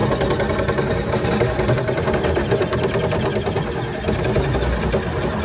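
Gasoline boat motor running steadily at low speed.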